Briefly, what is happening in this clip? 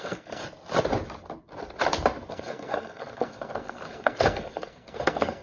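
Plastic and cardboard toy packaging being torn open and crinkled by hand: a rapid, irregular run of crackles and snaps.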